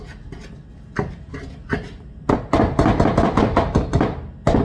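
Wire whisk beating a thick batter in a ceramic mixing bowl, the wires clinking against the bowl. A few single taps come first, then about halfway in a quick run of strokes at about six a second for nearly two seconds, and two last strokes near the end.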